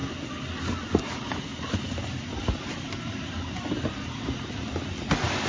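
A cardboard sneaker box being opened by hand, with a few light taps and knocks, then a loud rustle of tissue paper near the end as the paper is pulled back from the shoes. Steady household background noise underneath.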